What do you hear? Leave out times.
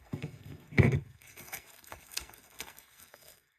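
Bubble wrap and plastic packaging crinkling and crackling as it is cut and pulled apart by hand, with scattered small clicks.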